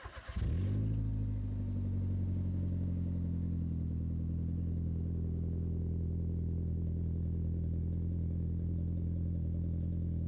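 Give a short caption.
Mitsubishi Colt CZT's turbocharged four-cylinder engine heard at a custom 63.5 mm full exhaust with downpipe.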